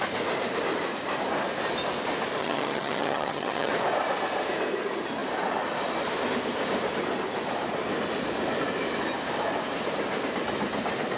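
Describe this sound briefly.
Covered grain hopper cars of a freight train rolling steadily past: a continuous rumble of steel wheels on the rails, with repeated wheel clicks.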